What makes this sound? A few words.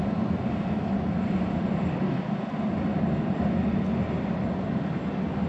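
hydrofoil ferry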